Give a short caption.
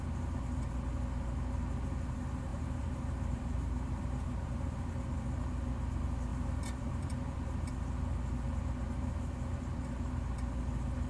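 A steady low mechanical hum, like a running motor or engine, with a few faint clicks scattered through it.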